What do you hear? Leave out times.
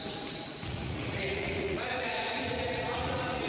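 A basketball dribbled on a gym floor.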